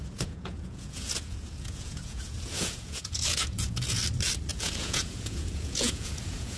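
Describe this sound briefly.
Thin clear plastic sheeting crinkling and rustling as it is spread and pressed over a car's windows, in irregular bursts.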